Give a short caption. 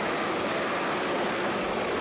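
Boeing 777 twin-jet airliner at takeoff thrust on its takeoff roll and lift-off.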